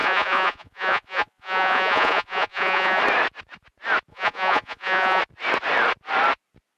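CB radio static with a faint, garbled voice from a weak distant skip signal buried in it, chopping in and out in short bursts. It cuts off about six and a half seconds in.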